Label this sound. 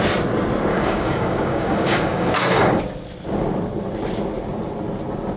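welding torch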